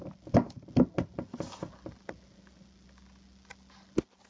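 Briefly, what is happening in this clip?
A plastic toy figure tapped along a paper-covered floor to make it walk.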